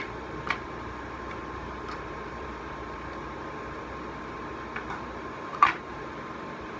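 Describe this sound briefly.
A covered pot of chicken heating toward a boil: a steady hum and hiss with a faint high whine, broken by about seven sharp pops or ticks.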